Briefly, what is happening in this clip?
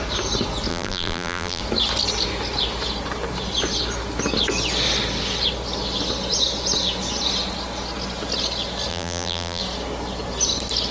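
Small birds chirping in the background: many short, high chirps at irregular intervals, with a few sharp clicks and a low steady hum underneath.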